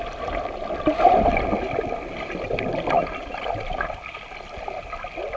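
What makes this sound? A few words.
underwater water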